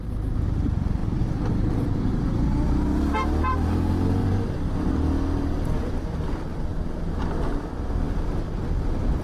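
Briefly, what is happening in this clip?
Bajaj Pulsar 150 motorcycle riding along a hill road: steady engine and wind rumble throughout.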